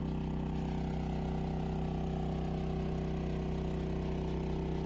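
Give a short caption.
Small portable generator engine running steadily, its pitch and level stepping up or down abruptly a few times as it changes speed.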